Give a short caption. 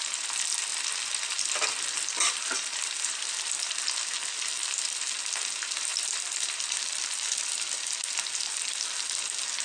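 Vanjaram (seer fish) slices shallow-frying in oil on a dosa tawa: a steady sizzle with fine crackling and spitting.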